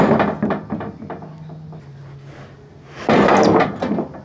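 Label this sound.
wooden boards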